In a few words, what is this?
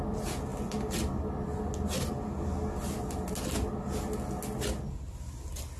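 slime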